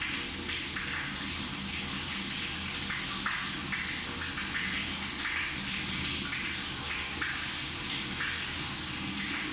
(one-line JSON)
{"title": "Tulse Hill, UK - Thames Water Manhole", "date": "2016-10-24 15:20:00", "description": "Recorded with a pair of DPA 4060s and a Marantz PMD661", "latitude": "51.44", "longitude": "-0.11", "altitude": "43", "timezone": "Europe/London"}